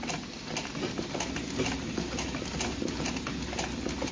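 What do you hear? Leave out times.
Sewing machine stitching free-motion embroidery, the needle clattering in a fast, steady run of ticks over a steady hum.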